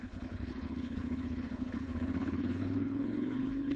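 Ducati Monster 796's air-cooled L-twin engine accelerating, its pitch rising steadily through one gear.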